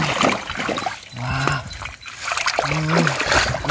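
Hands sloshing and squelching through thick muddy water, with wet splashes and trickles as the mud is stirred and lifted, as when groping for catfish by hand. A short low hum recurs several times.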